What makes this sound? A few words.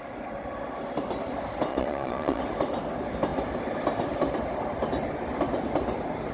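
metro train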